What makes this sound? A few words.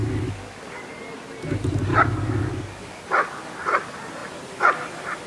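dog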